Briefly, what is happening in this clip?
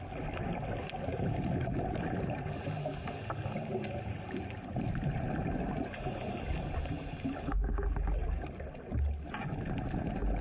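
Scuba diver breathing through a regulator underwater, heard through a camera's waterproof housing.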